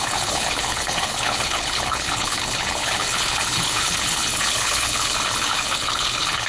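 Hot oil sizzling and bubbling steadily in a pot as flour-coated chicken pieces deep-fry.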